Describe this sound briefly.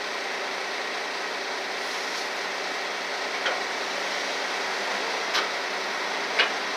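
Heavy-duty tow truck's engine idling steadily, with a few sharp clicks scattered through.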